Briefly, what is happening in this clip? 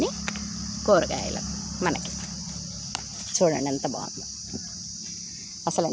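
Insects chirring in a steady, high-pitched drone, with short bursts of a person's speech over it.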